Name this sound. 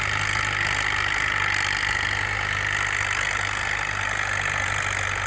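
tractor engine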